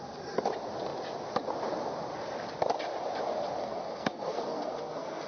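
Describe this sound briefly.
Soft tennis rally.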